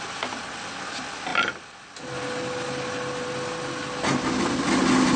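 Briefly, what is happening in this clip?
Thickness planer running steadily, with pine boards fed through its cutter head: louder planing noise in two long passes, with a short dip between them.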